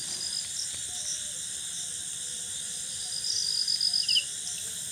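Crickets and other night insects trilling: runs of a rapid high-pitched pulsed chirp lasting about a second each over a steady high insect hiss, with a couple of short faint chirps near the end.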